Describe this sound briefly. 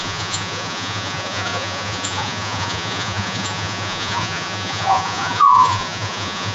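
Computer mouse clicks over quiet room tone with a faint steady hum.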